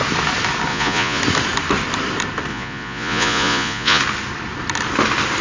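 A scattering of light clicks and knocks over a steady hiss, with one sharper knock about two-thirds of the way through.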